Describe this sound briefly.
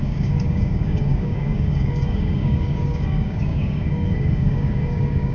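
Steady low rumble of a Tohoku Shinkansen train running at high speed, heard inside the passenger cabin.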